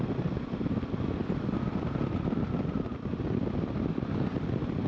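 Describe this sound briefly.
Motorcycle engine running steadily on the road, with wind and road noise.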